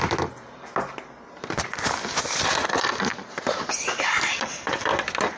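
Handling noise on a phone's microphone: a loud rub at the start, then bursts of crackling, knocking and scraping as hands and skin brush against it.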